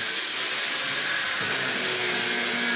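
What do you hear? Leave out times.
Black+Decker angle grinder running continuously while its cutting disc cuts through a sheet of plexiglass (acrylic), giving a loud, steady grinding whine. The motor's pitch shifts up and down several times as the disc is worked along the cut.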